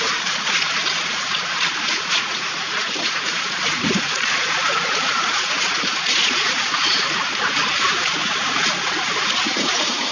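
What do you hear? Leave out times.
Steady hiss of outdoor forest ambience with scattered light clicks and crackles throughout.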